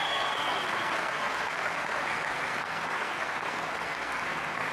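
Large crowd applauding steadily. A short high held note rises over the clapping in the first second.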